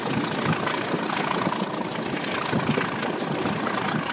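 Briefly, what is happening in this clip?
Class 37 diesel locomotive's English Electric 12CSVT V12 engine running steadily, heard from a coach window of the train it is hauling, mixed with wheel-on-rail noise and rushing air.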